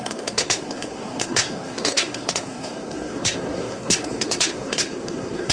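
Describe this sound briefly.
A butane torch hisses against grill charcoal.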